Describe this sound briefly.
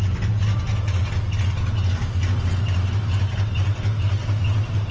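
Cammed, Procharger-supercharged 5.4 2V V8 of a 1999 Mustang GT idling steadily.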